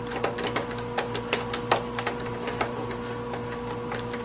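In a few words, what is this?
screwdriver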